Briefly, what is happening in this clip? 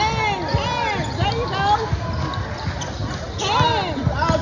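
A basketball being dribbled on a hardwood gym floor while sneakers squeak sharply and repeatedly, with voices echoing through the large hall.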